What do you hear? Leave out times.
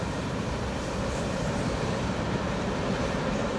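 Freight train cars rolling past at close range: a steady rumble and rattle of steel wheels on the rails.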